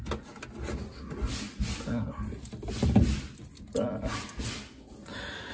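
Small plastic water bottles being picked up and set back on a refrigerator shelf by hand, making a series of light knocks and handling rustle.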